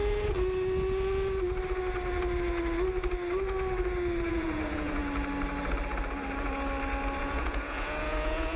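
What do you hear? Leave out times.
Racing superbike engine heard from onboard at full racing speed.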